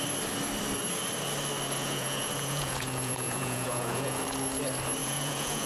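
Dyson DC15 'The Ball' bagless upright vacuum cleaner running steadily, a high motor whine over rushing air. A small click comes about three and a half seconds in.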